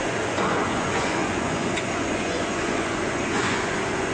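Steady hum of an electric motor running, with a couple of short clatters from handling the machine about half a second in and near the end.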